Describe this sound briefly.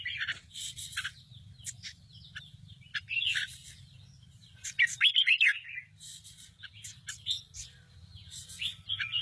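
Red-whiskered bulbul chicks and parent chirping at the nest.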